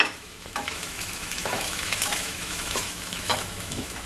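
Oil sizzling steadily as peanuts, garlic, dried red chillies, curry leaves and chopped ginger fry in a nonstick kadai. A wooden spatula scrapes and stirs through them now and then.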